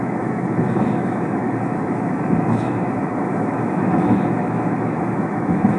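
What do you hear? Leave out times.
Steady road and engine noise of a moving vehicle, heard from inside its cabin, muffled.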